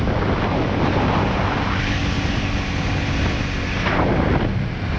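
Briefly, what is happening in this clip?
Big Boy SuperLight 200cc motorcycle engine running at road speed under heavy wind buffeting on the camera microphone.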